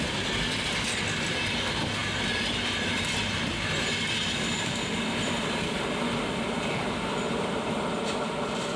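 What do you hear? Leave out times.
Double-deck passenger train passing close by on electrified track.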